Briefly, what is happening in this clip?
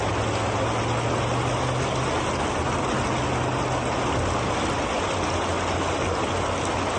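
Steady rush of the Yuba River's current flowing fast past the gravel bank.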